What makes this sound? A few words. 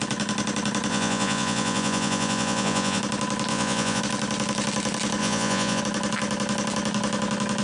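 steam engine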